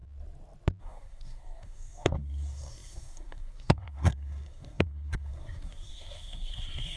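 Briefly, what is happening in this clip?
Underwater sound of a scuba diver finning along.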